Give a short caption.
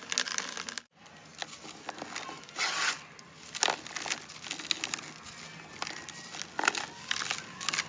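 A ball of dry sand-cement being crumbled by hand, grit breaking off and sifting down into a plastic tub in irregular crackly bursts.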